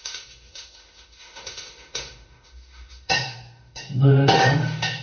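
Sharp metallic clinks and clicks as a chrome basin mixer and its braided flexible hose are handled against a ceramic wash basin. From about three seconds in, a louder pitched sound like a person's voice runs for over a second.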